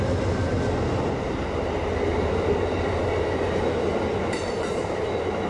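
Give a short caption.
Amtrak passenger train led by a GE Genesis diesel locomotive.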